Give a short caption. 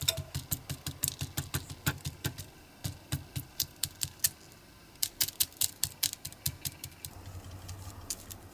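Runs of quick, light clicks and taps from a small silicone casting mould and metal hand tools being handled on a workbench.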